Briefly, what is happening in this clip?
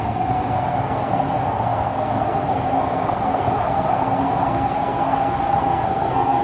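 Kawasaki C151 metro train running in an underground tunnel, heard from inside the carriage: a steady rumble of wheels on rail with a motor whine that slowly rises in pitch as the train gathers speed.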